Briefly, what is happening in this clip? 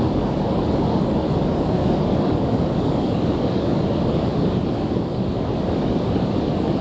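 Shallow river rushing over rocks and small rapids: a steady, loud rush of water.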